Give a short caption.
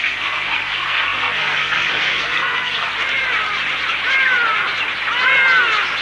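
A huge flock of birds calling all at once, a dense continuous chatter of many voices.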